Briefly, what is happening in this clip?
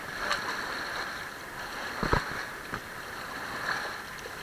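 Whitewater river rushing past an inflatable raft: a steady hiss of moving water, with a few short knocks.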